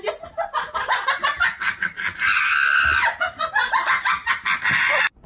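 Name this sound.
laughter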